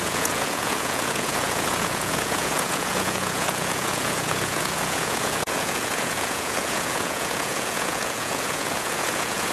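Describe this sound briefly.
Steady heavy rain falling, an even hiss of drops on hard surfaces and water.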